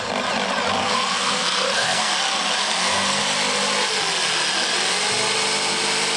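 Makita corded jigsaw cutting a curve through a wooden board, started from a drilled hole: a loud, steady buzz of motor and reciprocating blade whose pitch sags and recovers several times as the blade bites into the wood.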